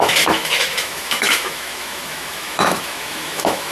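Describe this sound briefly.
Kitchen knife slicing chillies on a wooden cutting board: a run of sharp, irregular knocks of the blade on the board. Later comes a stretch of low rubbing and scraping as the slices are pushed across the board into a bowl.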